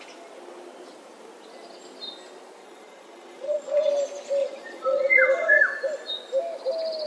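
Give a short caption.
Morning birdsong from several birds at once.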